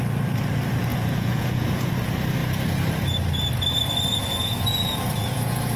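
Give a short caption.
Auto rickshaw engine running with a steady low drone amid road traffic.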